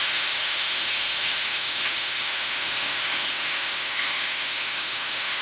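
Masala-coated fish frying in hot coconut oil in a pan: a steady, even sizzle as the pieces are laid into the oil.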